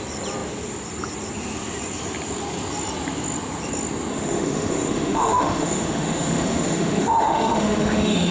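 Insects chirring steadily and faintly at a high pitch over a low outdoor rumble. Two brief louder sounds break in about five and seven seconds in, and everything cuts out for a moment near the end.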